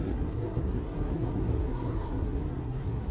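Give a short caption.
A car driving along a road: steady low engine and tyre rumble, with a few brief swells of hiss and some slow rises and falls in pitch.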